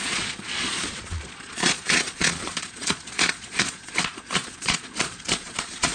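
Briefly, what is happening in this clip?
Plastic parcel wrapping being torn open and crumpled by hand: a dense, irregular run of crinkling and sharp crackles.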